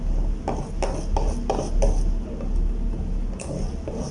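Wire whisk beating crepe batter in a glass bowl: faint, quick scraping and tapping strokes of the whisk against the bowl and through the batter.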